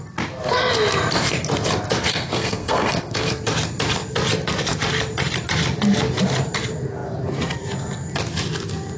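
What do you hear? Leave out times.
A deck of playing cards being shuffled by hand.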